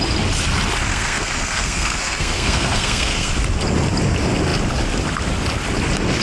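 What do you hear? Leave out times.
Steady wind noise on the microphone over shallow sea water sloshing and splashing as a Dogue de Bordeaux wades and swims through it.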